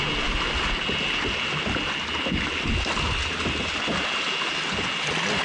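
Small waves lapping and gurgling against the hull of a bass boat, with a few soft knocks, over a steady faint high-pitched hum.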